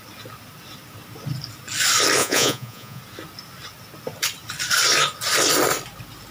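A person biting into and chewing a juicy watermelon slice: two pairs of short, loud bites about one and a half and four and a half seconds in, with a few faint clicks between.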